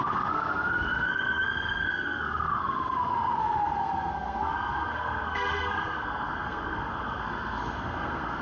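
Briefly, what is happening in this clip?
Emergency vehicle siren wailing in slow rising and falling sweeps over street traffic noise.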